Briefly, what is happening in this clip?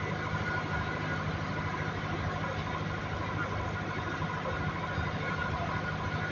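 Steady mechanical hum with a constant low drone from a freight train standing at the track, its locomotive engine running.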